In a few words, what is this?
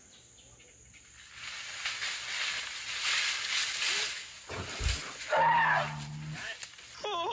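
elephant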